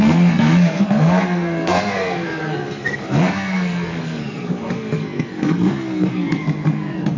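Trials motorcycle engine idling, with a string of short, sharp throttle blips that each rise quickly in pitch and fall back, as the rider works the bike over rocks.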